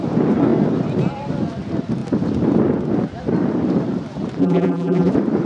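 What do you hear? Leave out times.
Kabaddi spectators shouting and cheering during a raid.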